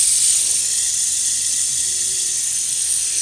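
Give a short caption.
Fidget spinner with little metal balls set in holes in its arms, spinning after a flick: a steady high whirring hiss that eases off slowly. The metal balls make it sound louder.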